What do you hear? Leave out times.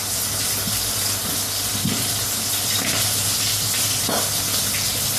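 Grated radish being squeezed by hand in a plastic bowl, its water squelching and dripping out, over a steady hiss.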